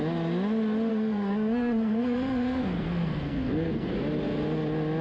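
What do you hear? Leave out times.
Onboard sound of a small open-wheel dirt-track race car's engine at racing speed. The engine note climbs on each straight and drops back into each turn, in a repeating lap rhythm, with the engines of nearby cars underneath.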